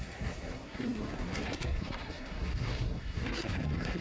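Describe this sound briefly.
Full-suspension mountain bike descending a dirt singletrack at speed: wind buffeting the microphone over a steady rumble of tyres on leaf-strewn hardpack, with frequent knocks and rattles from the bike over roots and bumps.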